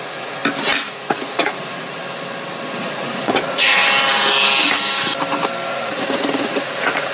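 A metal speed square and pencil handled on a hardwood block: a few sharp clicks and knocks as the square is set down and shifted, and a scrape lasting over a second about three and a half seconds in.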